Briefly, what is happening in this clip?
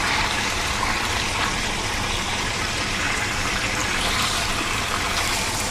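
Hot oil sizzling steadily around a whole chicken shallow-frying in a non-stick kadai.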